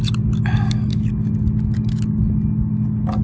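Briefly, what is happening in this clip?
Steady low rumble with a constant hum, over which come scattered sharp clicks and taps of oyster shells and a knife being handled.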